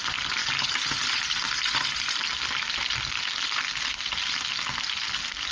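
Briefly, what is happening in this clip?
Small bleak (oblete) in a coating, frying in hot oil in a pan: a sizzle with crackling spatters.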